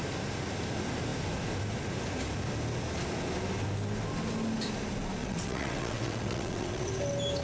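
Isuzu Erga city bus's 6HK1 diesel engine pulling away and accelerating, heard from inside the bus. Revs rise and drop back as the automated six-speed gearbox shifts up.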